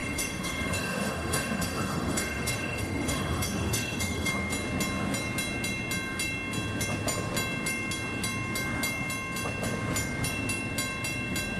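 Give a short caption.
Intermodal freight train's container cars rolling past close by, wheels clacking over rail joints in a quick, uneven rhythm. Over this, a grade-crossing bell rings steadily with high, ringing tones.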